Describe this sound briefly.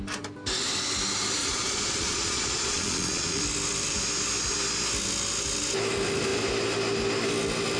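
DeWalt D28715 14-inch abrasive chop saw.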